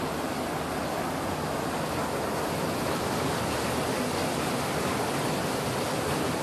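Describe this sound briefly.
Heavy rain pouring down, a dense, steady noise of a downpour.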